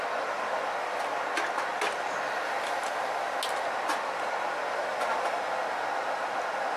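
Steady fan-like whoosh of running workbench equipment. Over it come a handful of sharp clicks between about one and a half and three and a half seconds in, from metal tweezers working a transistor on the circuit board.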